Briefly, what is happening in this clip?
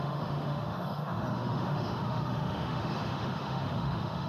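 Steady low engine hum of a motor vehicle running nearby.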